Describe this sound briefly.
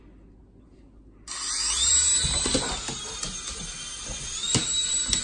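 Small electric propeller motor of a levitating Black Panther flying toy whirring with a high whine.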